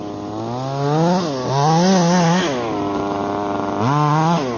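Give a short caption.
Several radio-controlled buggies running flat out, their small motors revving up and down again and again with a buzzy, chainsaw-like note that rises and falls in pitch as they race and jump.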